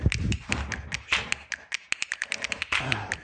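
A quick, irregular run of sharp clicks and taps, several a second, with a few low thumps among them.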